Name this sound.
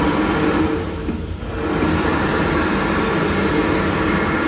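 hand dryer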